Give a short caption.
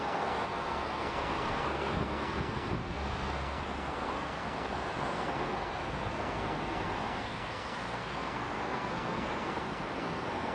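Steady outdoor rushing noise that swells and eases slowly, with no single engine, horn or wheel sound standing out.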